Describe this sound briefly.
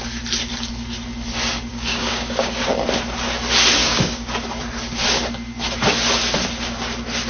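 Rustling and handling noise from a soft carry bag being opened and a recurve bow being drawn out, irregular scuffs with a few light knocks. A steady low hum runs underneath.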